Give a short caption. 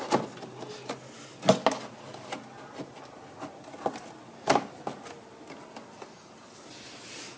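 Irregular clicks, knocks and rubbing of hand work in an engine bay: pliers on a spring hose clamp and the rubber intake hose and plastic air box ducting being pushed and fitted into place.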